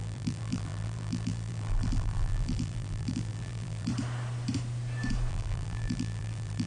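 Computer mouse button clicking, about a dozen sharp clicks spread unevenly, several in quick pairs, over a steady low electrical hum.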